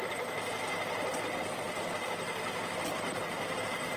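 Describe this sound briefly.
Rail-mounted golf cart running along an old railway track: the steady rumble and rattle of its wheels on the rails, with a thin steady high whine over it.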